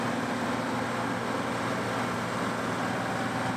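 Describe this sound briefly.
White 195 tractor's diesel engine running steadily under load, driving a PTO-powered New Holland FP230 forage harvester whose cutterhead and blower add a dense, steady machine noise, as the rig passes close by.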